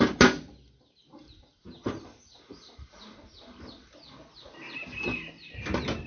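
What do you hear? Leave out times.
Socket ratchet wrench clicking in quick runs as bolts are worked loose in an excavator's engine bay.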